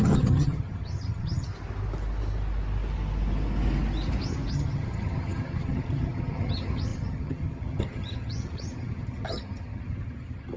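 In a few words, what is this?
car engine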